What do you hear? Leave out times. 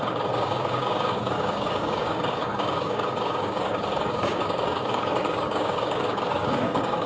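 Motor of a small wheeled firewood splitting machine running steadily as logs are split against its wedge, with a few short knocks of wood.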